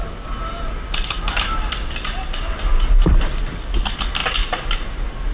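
Clicks and rattles of handling and footsteps in leafy brush, in two short clusters. There is one heavy bump a little after two and a half seconds in, as the wearer drops to the ground.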